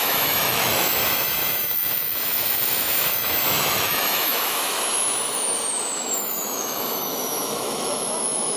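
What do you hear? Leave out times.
Swiwin SW120B model turbine jet engine running: a steady rush of exhaust under a high turbine whine.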